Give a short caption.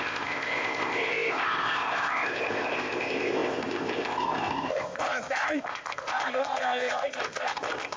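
A crowd cheering and whooping over a steady hum.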